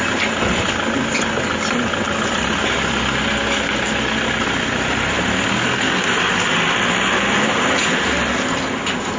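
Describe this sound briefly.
Steady bustle of a crowd milling about outdoors: shuffling and rustling, with many scattered clicks and light clatter.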